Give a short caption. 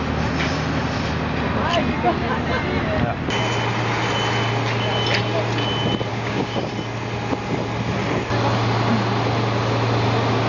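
Steady low engine drone of outdoor street ambience.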